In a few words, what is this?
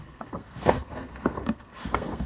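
paper bag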